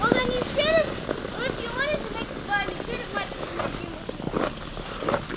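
High-pitched voices of children calling out and chattering some way off, in short rising-and-falling cries, over the scraping strides of ice skates on ice.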